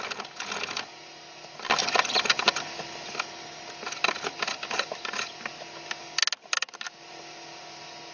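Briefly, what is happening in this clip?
Metal combination plane cutting a groove along the edge of a board.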